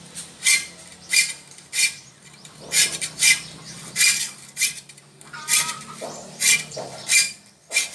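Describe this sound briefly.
A small metal file rasping across the teeth of a handsaw clamped in a steel bench vise, sharpening its dulled teeth.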